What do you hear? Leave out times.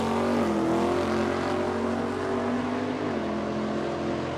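The 900 hp Chevrolet Corvette C3's naturally aspirated 9.3-litre big-block V8 launching hard beside another car.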